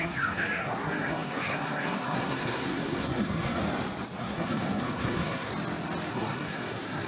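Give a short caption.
A pack of Bomber-class stock cars racing on a short oval track, their engines running together loud and steady, with revs rising and falling as the cars go by. Spectators' voices are mixed in.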